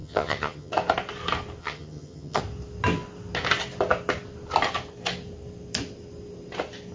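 A spatula scraping and knocking against the inside of a clear plastic food-processor bowl while scooping out thick sweet potato purée, in a quick, irregular series of clicks and taps.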